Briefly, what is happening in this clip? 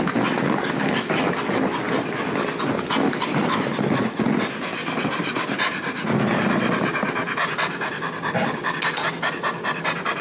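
Cat panting hard after vigorous play, with scattered scratching and rustling as it tumbles after a feather toy on the rug.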